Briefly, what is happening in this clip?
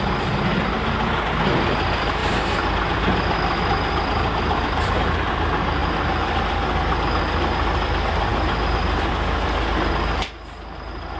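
Diesel engine of an Isuzu Giga FVZ self-loader truck running steadily as it hauls a tracked excavator.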